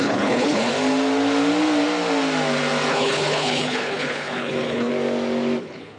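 Mud-racing pickup truck's engine revving at full throttle on a run down a dirt drag pit. The engine note climbs in the first second, then holds high and steady, with a hiss of tyres throwing dirt above it. The sound cuts off suddenly just before the end.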